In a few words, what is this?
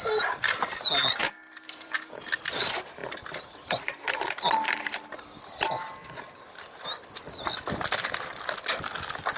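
animal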